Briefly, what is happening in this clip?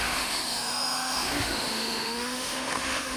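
Align T-Rex 700 radio-controlled helicopter flying 3D aerobatics.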